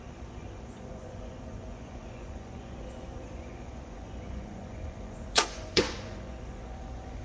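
Bear Cruzer G2 compound bow shooting a field-point arrow: a sharp snap as the string is released, then a second sharp hit a fraction of a second later as the arrow strikes the target.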